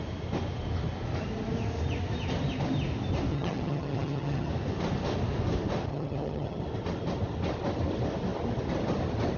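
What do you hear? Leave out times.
SMRT MRT trains on elevated track: one running past on the adjacent track while another approaches and draws in, wheels rumbling and clicking over rail joints.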